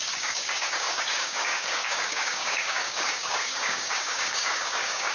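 Knöpfle frying in freshly added butter in a pan: a dense, steady sizzle and crackle, while a spoon stirs them through.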